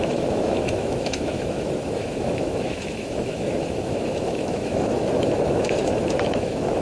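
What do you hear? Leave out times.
Commencal Meta AM mountain bike riding fast along a dry dirt singletrack: a steady rush of tyre roll and wind on the microphone.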